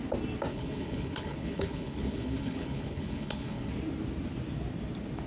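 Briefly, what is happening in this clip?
Wooden rolling pin rolling chapati dough on a round wooden board: a soft rolling rub with a handful of sharp wooden knocks.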